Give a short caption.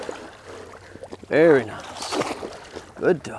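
Water sloshing and swishing as a person wades through knee- to thigh-deep water and retrievers swim alongside.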